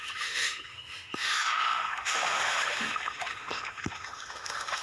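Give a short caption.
Farmed pond fish crowding and splashing at the water surface in a feeding frenzy, a steady churning splash hiss.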